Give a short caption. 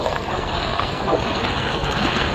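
Ocean water sloshing and lapping around a surfboard, with wind buffeting the helmet-mounted action camera's microphone.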